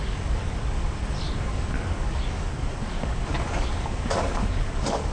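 Low steady background hum, with a few light clicks and knocks in the second half: handling noise as the camera is moved around the computer case.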